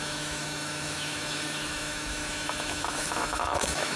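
A faint steady hum, then from about two-thirds of the way in, several footsteps crunching on a gravel and leaf-litter path, the loudest near the end.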